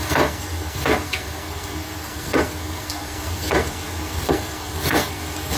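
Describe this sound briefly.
Kitchen knife chopping vegetables on a cutting board.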